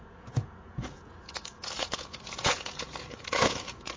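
A foil 2021 Prizm Basketball card pack being torn open by hand, its wrapper crinkling and tearing in loud crackly bursts. Two light knocks come about half a second in, before the tearing starts.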